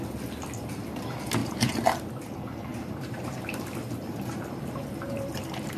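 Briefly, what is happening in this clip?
Thick hot eggplant caviar being spooned through a plastic funnel into a glass jar: wet plops and pours of the sauce.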